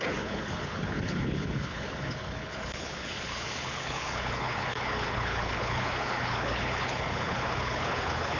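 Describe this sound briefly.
Diesel engines of a tracked excavator and a dump truck running steadily under load while earth is moved, a continuous low drone.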